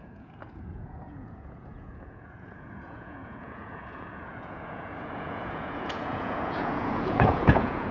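A vehicle approaching and passing close by, its noise swelling steadily over several seconds and easing off after it goes by, with two sharp knocks as it passes.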